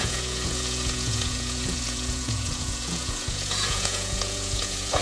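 Sliced onions, garlic and curry leaves sizzling steadily in hot oil in a pressure cooker pot, with a metal ladle scraping and stirring them against the pot just after the start and again around four seconds in.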